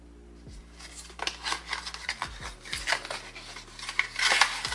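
Cardboard perfume box being handled and opened by hand: scraping, rubbing and clicking of the card and packaging. The sounds start about a second in and are loudest near the end.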